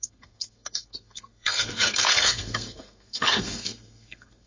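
Close-miked eating sounds: scattered small mouth clicks of chewing, with two longer, louder noisy stretches, one from about one and a half seconds in and a shorter one about three and a half seconds in.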